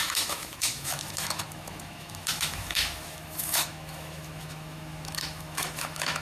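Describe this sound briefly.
Close handling noise: a paper receipt and a small bag crinkling and rustling in the hands, with many scattered sharp clicks and crackles.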